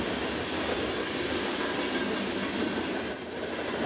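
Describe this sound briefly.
Mixed freight train's covered hopper and tank cars rolling steadily past close by: a continuous rumble and clatter of steel wheels on the rails.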